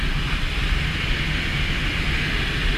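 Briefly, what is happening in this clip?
Steady rush of air over the canopy of a Schleicher K13 glider in flight, heard from inside the cockpit, with a low rumble underneath.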